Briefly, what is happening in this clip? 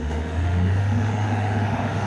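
Caterpillar 980G wheel loader's diesel engine running and revving up and down under load as it pushes into and lifts a pile of dirt.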